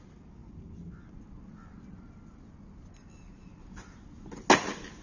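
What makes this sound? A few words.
cricket bat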